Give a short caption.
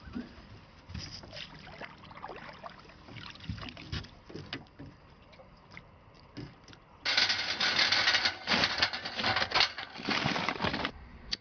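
A fish being filleted with a knife on the gunwale of an aluminium boat, making scattered light knocks and scrapes.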